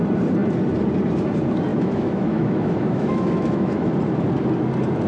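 Steady, low-pitched cabin noise of a jet airliner in flight, from its engines and the air streaming past the fuselage.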